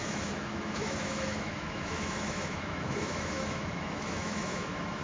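UV flatbed printer with Epson DX5 print heads running a job, its print-head carriage shuttling back and forth. A high hiss rises and falls about once a second over a steady machine hum, and a sharp click sounds at the very start.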